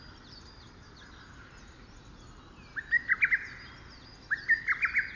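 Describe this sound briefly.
Forest songbirds singing, with high chirping songs going on throughout.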